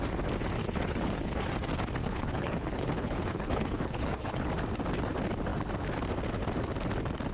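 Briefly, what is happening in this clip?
Steady wind rush buffeting the microphone over the running engine and road noise of a Can-Am Ryker Rally three-wheeler cruising at highway speed.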